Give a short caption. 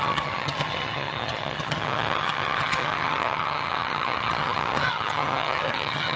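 Indoor volleyball match: a volleyball being hit and bouncing on the court at irregular moments, over a continuous mix of players' and spectators' voices, shouts and calls.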